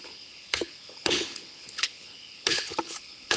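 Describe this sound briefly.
Wood being worked with a hand tool: a long stretch of fast, steady rasping, as from sawing or filing.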